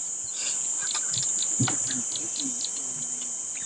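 Insects buzzing steadily in a high, even band, with short bird chirps scattered through and a single sharp knock a little under two seconds in.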